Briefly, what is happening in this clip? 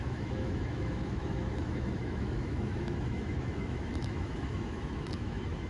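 Steady low rumble of outdoor city ambience, the mixed hum of traffic and machinery around a rooftop.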